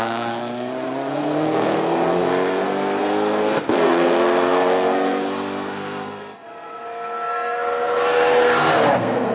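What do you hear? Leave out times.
V8 touring race cars running at speed, several passing one after another, each engine climbing in pitch and breaking off sharply at the gear changes before climbing again.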